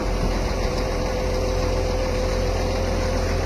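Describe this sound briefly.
Caterpillar 14G motor grader's diesel engine idling steadily.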